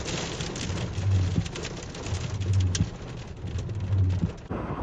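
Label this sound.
rainstorm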